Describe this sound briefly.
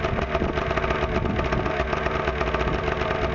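2000 Arctic Cat ZL 600 EFI snowmobile's fuel-injected two-stroke twin idling steadily just after a cold start, its pitch wavering slightly.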